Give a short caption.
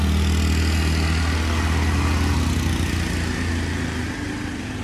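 Road traffic outside the cemetery walls: vehicle engines passing steadily.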